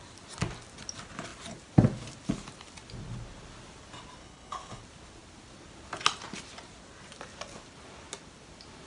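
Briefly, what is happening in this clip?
Fortune-telling cards gathered up and decks moved about on a cloth-covered table: a few faint, scattered taps and soft rustles.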